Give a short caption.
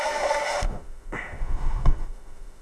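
Water running into a metal camp mug.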